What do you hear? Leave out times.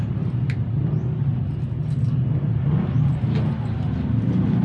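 Steady low mechanical rumble with a few light clicks.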